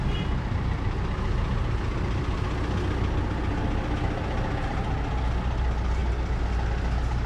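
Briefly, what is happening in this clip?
Street traffic noise dominated by a motor vehicle's engine running close by, a steady low rumble.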